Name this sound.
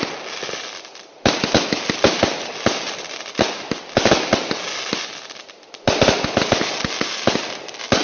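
fireworks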